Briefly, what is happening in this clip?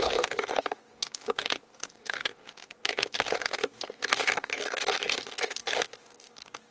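Plastic skincare tubes and jars being handled and packed into plastic organiser bins in a drawer: a run of irregular clacks, taps and plastic rustling.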